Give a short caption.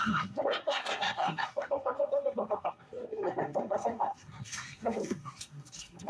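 Aseel chickens clucking.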